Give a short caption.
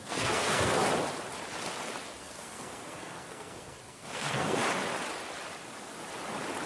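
Ocean surf.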